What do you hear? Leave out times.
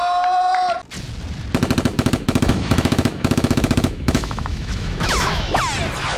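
A jūkendō fighter's long, held kiai shout, with sharp clacks of wooden practice bayonets.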